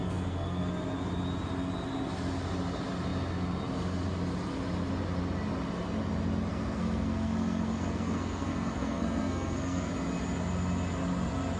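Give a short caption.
Boeing Jetfoil's Allison 501-KF gas turbine starting up: a high whine climbs slowly and steadily as the turbine spools up, over a steady low drone.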